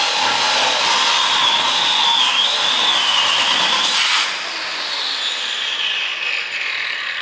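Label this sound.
sledgehammer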